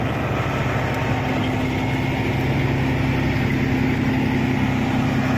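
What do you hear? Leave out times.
Shantui SD16 crawler bulldozer's diesel engine running steadily as the machine pushes brush and soil with its blade.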